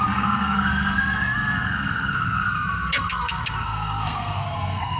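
A siren wailing, its pitch slowly rising and falling, over a low rumble. Four quick clicks come about three seconds in.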